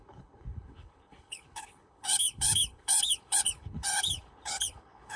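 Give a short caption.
Plush squeaky toy squeaking as a dog chews it.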